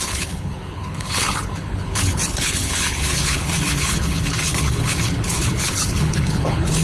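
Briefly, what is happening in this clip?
Ice cubes being scooped with a plastic scoop from an ice bucket and clattering into a plastic cup.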